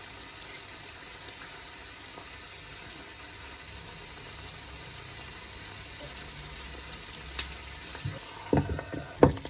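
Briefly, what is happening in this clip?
Slices of ham frying in oil in a square pan: a steady sizzle.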